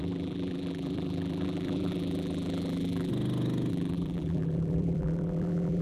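1981 Honda GL1100 Gold Wing's flat-four engine running under way, not running perfectly. Its pitch climbs gradually as the bike accelerates, then drops sharply near the end as the rider shifts into second gear.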